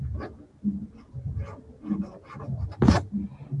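Watercolour brush working paint onto sketchbook paper: a run of short, faint brushing and scratching strokes, with one louder brief rustle about three seconds in.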